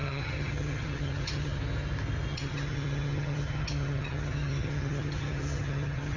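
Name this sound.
spoon in bowl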